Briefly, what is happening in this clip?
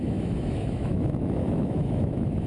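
Wind buffeting the microphone of a camera moving fast down a ski slope: a loud, steady low rumble.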